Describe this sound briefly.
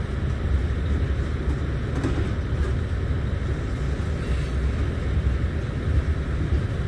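Freight train rolling past with a steady low rumble and a few faint clicks from the wheels.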